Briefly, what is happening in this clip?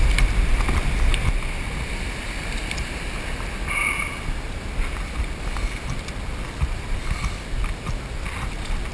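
Water lapping and slapping against the hull of a plastic sit-on-top kayak, with wind rumbling on the microphone.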